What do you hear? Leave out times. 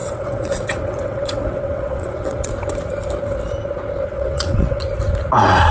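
Close-up eating sounds from a man chewing grilled spicy ribbon fish and rice: soft wet clicks and smacks of chewing over a steady faint hum.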